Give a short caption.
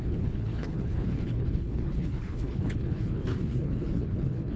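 Steady loud rumble inside an airliner's cabin as it rolls along the runway after landing.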